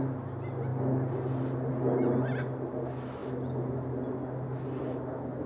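Yellow-tailed black cockatoo giving a few short calls, the loudest about two seconds in, over a steady low hum.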